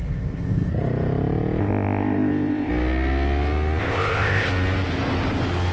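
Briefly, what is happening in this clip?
Kawasaki Ninja 400's parallel-twin engine heard from the rider's seat, revving up through the gears, falling back in pitch as the bike slows for turns.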